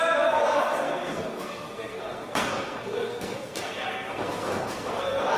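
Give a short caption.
Shouting voices echoing in a large sports hall during an amateur boxing bout, loudest in several spells, with scattered sharp thuds of gloved punches landing.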